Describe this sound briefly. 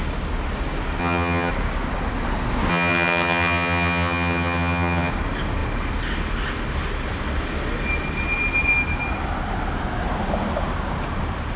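Steady road traffic noise from a busy city avenue: a continuous rumble of passing cars.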